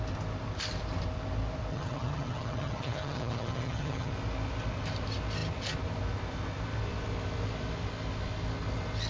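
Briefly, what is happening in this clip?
Trane 8.5-ton package heat pump running with a steady hum, several lasting tones over it. Scattered short knocks, scrapes and clicks come from its sheet-metal access panel being fitted back on and fastened.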